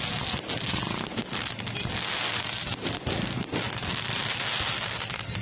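Aerial fireworks display going off in quick succession, a dense rapid series of sharp bangs and pops from bursting shells.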